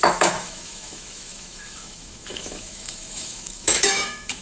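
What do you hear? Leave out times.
Metal spoon and pot clinking against a metal cooking pan.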